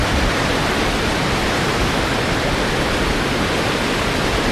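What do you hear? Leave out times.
Rushing river rapids in high water, a steady roar of churning water over rocks.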